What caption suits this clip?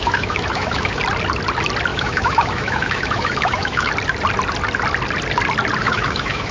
Soundscapes > Nature
A quick recording of water flowing through a small stream at Cannock Chase, Staffordshire. Distant traffic hum in the background. Zoom H6 Studio. XY Mics.
flowing, outdoor, flow, field-recording, nature, stream, water